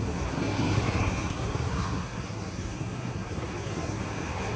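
Two-stroke Yamaha motorcycle engines idling, a steady, loud engine sound.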